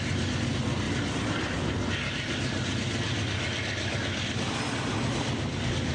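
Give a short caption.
Two freight trains passing on a double-track line: an intermodal trailer train rolling away into the tunnel while a double-stack container train comes out toward the listener, with loud, steady rolling rumble and wheel noise.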